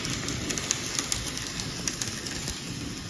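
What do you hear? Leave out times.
Model KiHa 07 railcar running on its track.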